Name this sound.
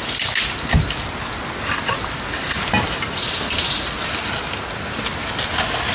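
knocks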